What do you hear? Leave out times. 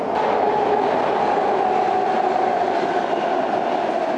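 Stainless-steel Broad Street Line subway cars (Kawasaki-built B-IV) arriving at and running past underground platforms, with steady running noise from wheels on rail.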